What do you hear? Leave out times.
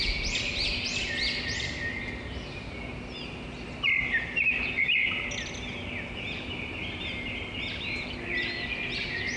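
Birdsong: many small birds chirping and twittering in quick, high calls, swelling in louder flurries a few times, over a faint steady low hum.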